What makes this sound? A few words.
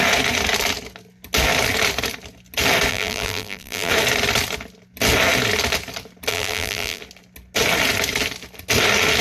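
blender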